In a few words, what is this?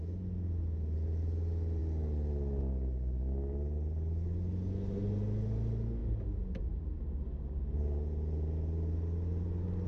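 car engine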